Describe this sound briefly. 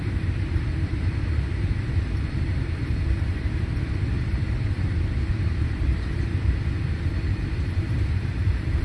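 Steady low rumble of a Boeing 787-8 rolling along the taxiway after landing.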